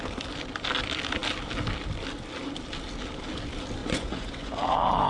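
Giant ATX mountain bike rolling over a sandy dirt trail: steady tyre and drivetrain noise with small rattles and clicks, and wind on the microphone. A brief louder hiss comes about five seconds in.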